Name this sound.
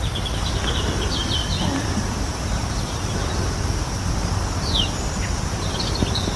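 outdoor ambience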